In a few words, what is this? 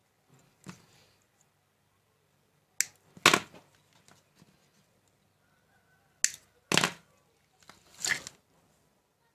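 wire cutters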